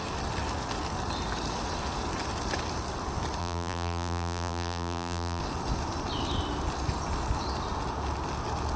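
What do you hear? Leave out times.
Portable gas camping stove burner running steadily with a constant hiss, with a few faint clicks from a utensil in the pan.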